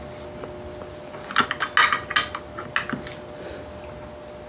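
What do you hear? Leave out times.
Steel wrench and clutch Z-bar parts clinking against each other as a ball-stud nut is handled on the bracket.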